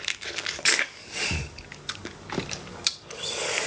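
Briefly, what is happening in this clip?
Close-miked eating sounds: biting into and chewing sauce-coated giant tiger prawn, with occasional crunches and wet mouth noises in irregular bursts.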